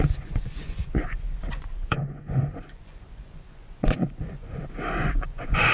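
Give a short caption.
Wind buffeting the action-camera microphone, with scattered knocks and scrapes from a small shark being held and unhooked on a pontoon boat's deck.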